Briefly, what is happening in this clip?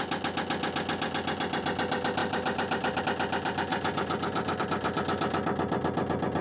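Excavator-mounted hydraulic breaker hammering its chisel into rock.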